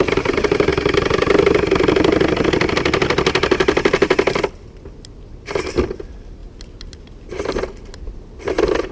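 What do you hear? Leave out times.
iRobot Looj 330 gutter-cleaning robot running in a gutter, its motor and spinning auger making a fast mechanical rattle.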